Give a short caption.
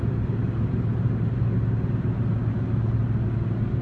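Steady low engine hum over a faint haze of noise.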